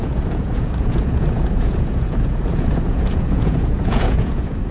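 Inside a vehicle's cabin on a gravel dirt road: a steady low rumble of tyres and engine. About four seconds in there is a brief rattle of the keys.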